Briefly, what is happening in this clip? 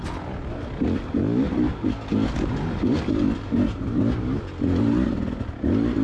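Beta 300 two-stroke enduro motorcycle ridden off-road, its engine revving up and falling back over and over as the throttle is worked.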